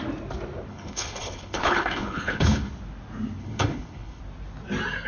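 Kitchen utensils and a bowl clattering: a few sharp knocks and clinks between about one and three and a half seconds in, the loudest about one and a half seconds in.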